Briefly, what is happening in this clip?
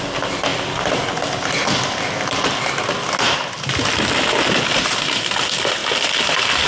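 Wood and branches cracking and breaking in a dense, continuous crackle, cutting in suddenly after a short quiet spell.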